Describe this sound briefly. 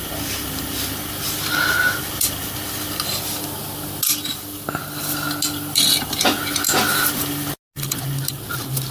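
Scattered clicks and knocks of small steel parts being handled and fitted together by hand: the springs going onto the axle boxes of a miniature steam locomotive's trailing pony truck.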